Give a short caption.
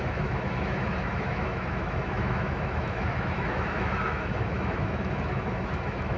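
Truck driving along a highway, heard from inside the cab: a steady low engine drone with road and tyre noise.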